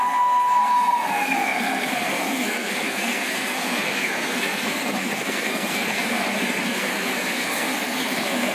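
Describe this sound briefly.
Electric-hauled express train passing through a station at speed.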